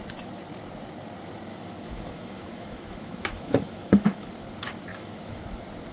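A few sharp clicks and knocks of small hard parts being handled, the loudest pair a little after three and a half seconds in, over a steady low hum.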